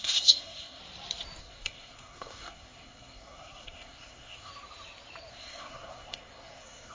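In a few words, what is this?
fish splashing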